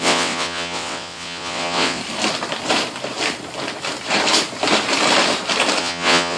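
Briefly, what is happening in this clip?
Pit bull puppies play-fighting, with a near-continuous crackling and rustling broken by sharp scratches and knocks.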